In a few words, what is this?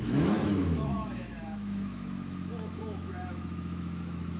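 truck engine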